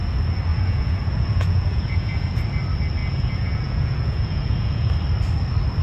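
Steady low rumble of city traffic, with a constant high-pitched whine above it and a few faint clicks.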